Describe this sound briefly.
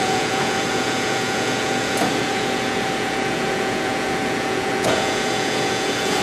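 Electric gear motor of a butterfly-valve cycle-test rig running steadily, a continuous hum with a whine, as it drives the valve disc through repeated open-close cycles.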